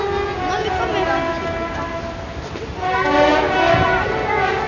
Montmartre, Paris, France - Park Hunting Horn and Kids [Montmartre]
Derrière le sacré-cœur dans un petit parc.Un joueur de cor de
chasse s'entraine.Des enfants jouent.
Park ambiance.hunting horn player training . Kids playing
.Afternoon
3 October 2013, ~16:00